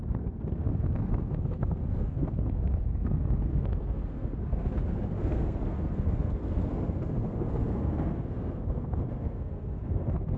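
Wind buffeting the camera's microphone: a loud, steady, gusting rumble.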